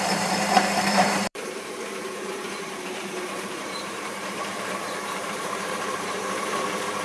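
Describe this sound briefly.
Metal-cutting band saw running and cutting through a metal bar, a steady machine drone with a rasping cut.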